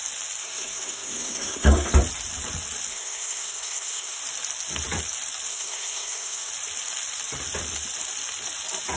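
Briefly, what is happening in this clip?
Shredded cheese sizzling steadily in oil in a nonstick frying pan as it browns.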